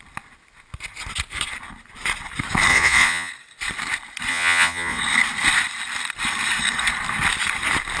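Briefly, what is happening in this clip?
Close rubbing, scraping and knocking on a GoPro's housing as the camera is handled and set down in dry grass, irregular and loud with sharp knocks.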